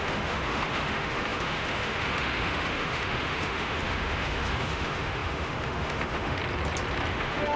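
Steady rain falling, an even hiss with faint scattered drop ticks. A few brief high tones come in just at the end.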